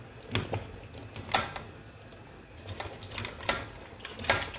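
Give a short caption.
Irregular clicks and taps of a spoon and pieces of fried meat knocking against a metal cooking pot as the meat is added to tomato stew.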